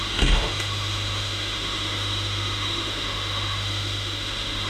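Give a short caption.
Steady electrical motor hum.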